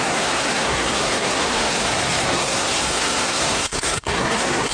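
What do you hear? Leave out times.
Honda NX4 Falcon's single-cylinder engine under hard acceleration, revving up and dropping in pitch at each gear change.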